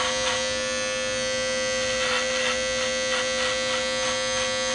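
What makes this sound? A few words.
hair clippers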